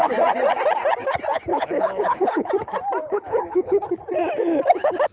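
Several people laughing and talking over one another, loud, cutting off suddenly near the end.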